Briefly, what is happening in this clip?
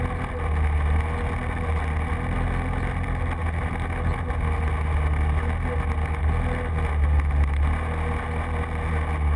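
Quad bike engine running steadily while riding over a grassy track.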